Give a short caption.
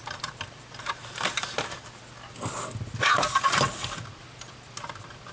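Small plastic clicks and rattles as a flip-clock mechanism and its wires are handled and pressed back into a plastic clock case.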